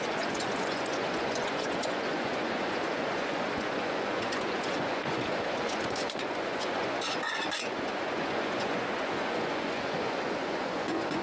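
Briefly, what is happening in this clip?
Steady rushing of a flowing river.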